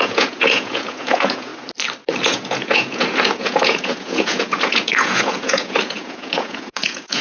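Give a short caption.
Close-miked biting and chewing of a soft, sugar-dusted cream-filled doughnut: a dense run of small mouth clicks and squishy chewing, broken by a few brief gaps where the sound cuts out.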